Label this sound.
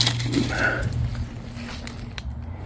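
dry leaves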